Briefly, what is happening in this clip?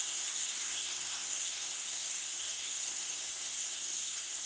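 Cordless electric screwdriver with a 2.0 mm hex bit running on the screws of an RC crawler's plastic C-hub, in three long runs, each spinning up to a steady whine and winding down.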